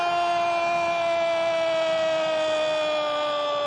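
A football commentator's drawn-out 'goooool' shout: one long held note sliding slowly down in pitch, cut off abruptly near the end.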